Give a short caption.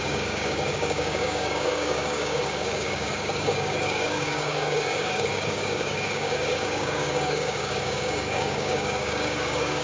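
Spindle sander running steadily while a bow limb is pressed against its sanding drum.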